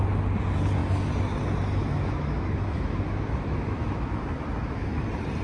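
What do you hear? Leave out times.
Street traffic on a busy city avenue: a steady wash of passing vehicles.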